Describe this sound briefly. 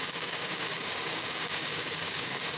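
Chopped onions and diced pig heart sizzling in a nonstick frying pan as a plastic spatula stirs them: a steady frying hiss.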